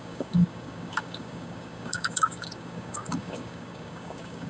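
Chewing gum worked close to the microphone with the mouth closed: a few scattered, soft wet clicks and smacks, bunched around two and three seconds in.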